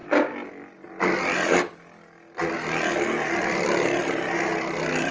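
Divine Belial Beyblade Burst top spinning in a clear plastic stadium: a steady whirring scrape of the top on the plastic. In the first two seconds there are a couple of sharp clicks and a short noisy stretch, then a brief near-quiet gap before the steady spin sound.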